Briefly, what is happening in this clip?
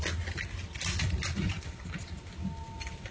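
Kittens scuffling and pawing at each other on a blanket.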